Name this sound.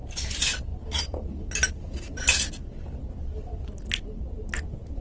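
spoon and bowl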